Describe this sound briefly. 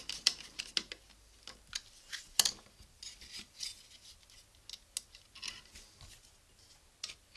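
Small handling noises from a mains cord being screwed into the terminals of a USB wall socket: irregular clicks, taps and scrapes of a screwdriver and the plastic-and-metal socket on a work mat.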